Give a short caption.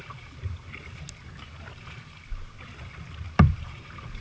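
Water sloshing against the plastic hull of a sit-on-top kayak under way.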